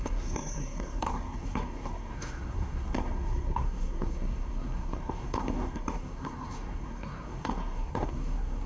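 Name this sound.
tennis ball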